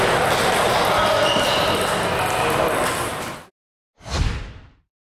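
Table tennis hall ambience: many voices talking and celluloid-type balls clicking off tables and paddles, with hall echo. It cuts off about three and a half seconds in, and half a second later a short whoosh with a deep boom sounds.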